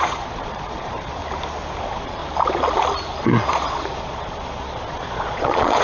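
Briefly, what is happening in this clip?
Shallow creek water splashing and sloshing in short bursts as a hooked smallmouth bass is brought in.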